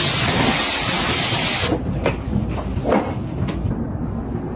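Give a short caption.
Handheld steam cleaner jetting steam through its nozzle.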